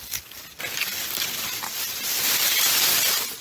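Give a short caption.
Footsteps crunching through dry pine needles, leaves and twigs on a forest floor, a crackly rustle of small snaps.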